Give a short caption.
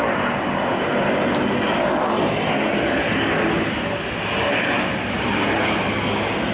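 Airbus A400M's four turboprop engines and propellers passing low overhead on the landing approach.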